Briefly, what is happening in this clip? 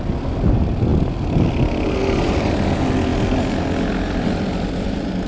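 Several kart engines run hard as the karts race round the circuit. Their note rises and falls as they pass and lift for the corners.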